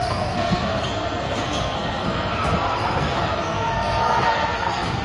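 Busy indoor volleyball hall: volleyballs being hit and bouncing on the hardwood courts, a few sharp thuds standing out over a steady echoing din of players' voices.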